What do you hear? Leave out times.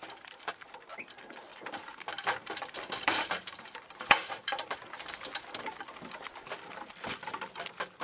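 Australian king parrots cracking sunflower seeds in their beaks and picking at a seed plate: a dense, uneven run of small clicks and crunches.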